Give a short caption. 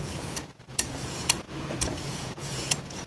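Soft rubber brayer rolling back and forth through metallic blue paint on a gel plate, spreading it out.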